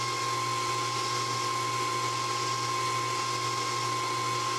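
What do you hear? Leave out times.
Proxxon FD 150/E mini lathe running steadily with a high-pitched motor whine while the tool takes a turning cut along the workpiece.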